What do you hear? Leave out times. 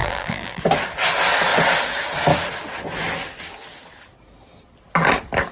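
Hands working at a plastic cutting board: rubbing and wiping with a paper towel, with a few sharp clicks and taps.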